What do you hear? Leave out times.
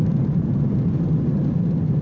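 Airbus A320's jet engines at takeoff power heard from inside the cabin over the wing: a steady, loud, low rumble through the takeoff roll and lift-off.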